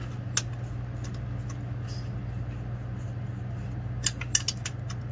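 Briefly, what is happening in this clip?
A steel combination wrench clinking against the belt tensioner's upper nut and the metal around it as it is fitted and turned.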